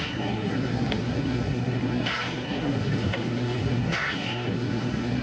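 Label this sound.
table saw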